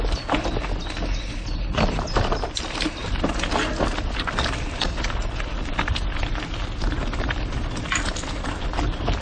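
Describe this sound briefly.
Mountain bike ridden along a rough trail, heard through a GoPro: a steady low rumble of tyres and wind on the microphone, with frequent irregular rattles and clicks as the bike goes over bumps.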